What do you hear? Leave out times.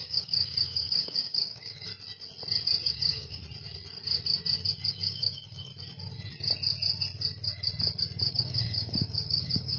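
Night insects calling: a steady high-pitched buzz throughout.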